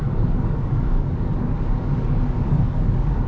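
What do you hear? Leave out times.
Interior cabin noise of a 2023 Opel Corsa-e electric hatchback cruising at motorway speed, around 105–124 km/h: a steady low road and tyre rumble with wind noise and no combustion engine note.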